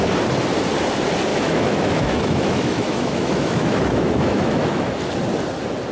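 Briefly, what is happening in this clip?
Sea surf.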